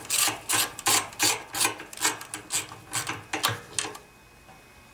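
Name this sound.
ratchet wrench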